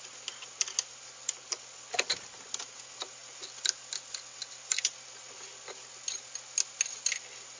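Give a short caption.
Metal clinks and clicks from hand work at a lathe faceplate: a hex key turning its screws and metal parts tapping together. Irregular light clicks throughout.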